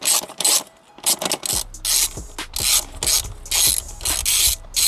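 Hand socket ratchet with an extension backing out the 10 mm bolts that hold the front lip spoiler's bracket to the bumper: quick runs of pawl clicks on each back-swing, with short pauses between strokes and a brief pause about a second in.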